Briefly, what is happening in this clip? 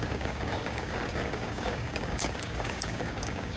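Steady rain falling, an even hiss.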